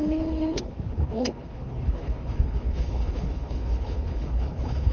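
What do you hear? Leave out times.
Steady low rumble heard inside the cabin of a Lada Niva, with a few brief knocks. A small child gives short vocal sounds now and then over it.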